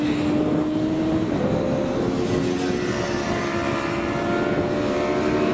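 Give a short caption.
Engines of 400cc production racing motorcycles running at high revs through corners, their pitch rising and falling as they accelerate and pass.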